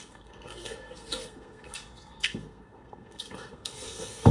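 Wet, sticky eating sounds: hands squishing rice and pork curry and mouths chewing, heard as a string of small clicks and smacks. A single loud low thump comes about four seconds in.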